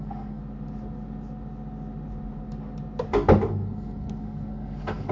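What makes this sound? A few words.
dog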